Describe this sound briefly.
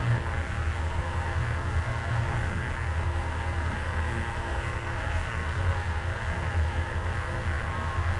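A steady low hum with a faint thin whine above it, unchanging throughout.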